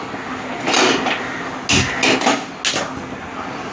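A few sharp knocks and clinks of household objects: one at the start, one about half a second in, then a quick run of four around the middle.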